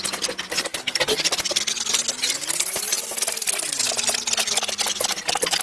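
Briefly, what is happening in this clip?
Plastic spirograph gear wheels rolling around toothed rings while ballpoint pens scratch across paper: a dense, rapid, continuous clicking and scratching. Faint tones slowly rise and fall underneath, a few times over.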